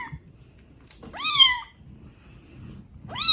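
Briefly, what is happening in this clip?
A newborn kitten mewing.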